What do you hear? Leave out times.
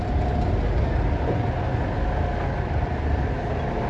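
Traffic and road noise from a moving vehicle: a steady low rumble.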